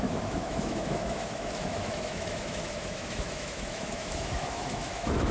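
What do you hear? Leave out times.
Thunderstorm.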